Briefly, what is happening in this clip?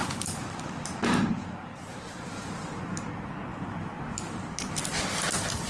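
Handling noise as a paperback workbook is moved about on a table.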